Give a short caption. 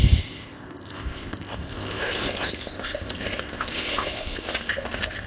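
English springer spaniel puppy lapping water from a cup: a long run of small wet clicks and splashes.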